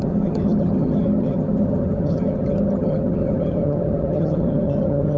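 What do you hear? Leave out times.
Steady engine drone of a car cruising, heard from inside the cabin and holding nearly one pitch.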